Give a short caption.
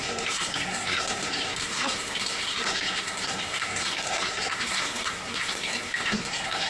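Heavy rain falling steadily, a dense patter of drops.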